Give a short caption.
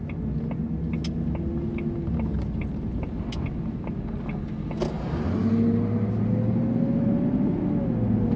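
Car engine and road noise heard from inside the cabin while driving.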